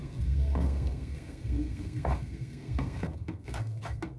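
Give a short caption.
Wooden spatula stirring and tossing spaghetti with sausage and peppers in a frying pan.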